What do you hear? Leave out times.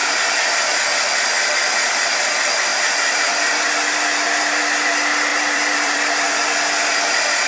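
Handheld embossing heat gun running steadily, blowing hot air to dry chalk paste: an even rush of air over a steady motor hum.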